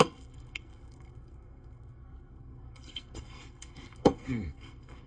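A spoon clinking against a glass bowl of cereal in milk a few times, with small mouth sounds from chewing. A short vocal sound follows one sharp clink about four seconds in.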